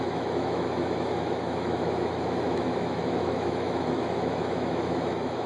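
Steady rushing of water from an aquarium filter circulating the tank water, even and unbroken.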